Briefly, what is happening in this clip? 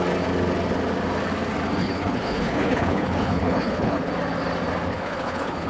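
Heavy-lift helicopter flying low overhead, its rotor and engine making a steady drone.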